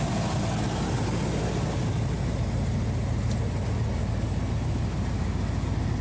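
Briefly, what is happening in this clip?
1986 Chevrolet K-10 pickup engine idling steadily.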